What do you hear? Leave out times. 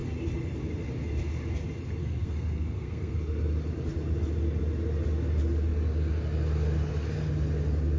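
Diesel engine of a standing passenger train running steadily at idle.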